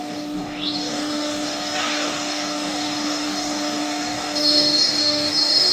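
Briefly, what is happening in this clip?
Holztek CNC nesting router and its dust extraction running steadily with a hum.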